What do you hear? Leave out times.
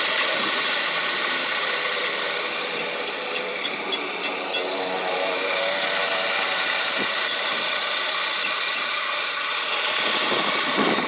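Old pedestal drill press running, its twist bit cutting into a steel flat bar. A steady cutting noise with frequent sharp clicks throughout.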